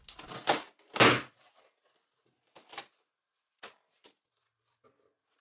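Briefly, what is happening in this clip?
A snap-off utility knife slitting packing tape along a cardboard box.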